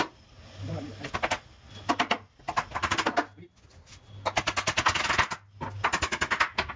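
Claw hammers driving nails into the edges of a 12 mm plywood/block board bed-box frame: quick runs of sharp strikes, several a second, broken by short pauses.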